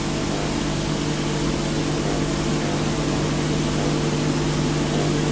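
Steady hiss with a low electrical hum underneath, the background noise of an old soundtrack; no other sound stands out.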